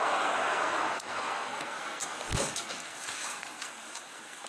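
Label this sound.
car door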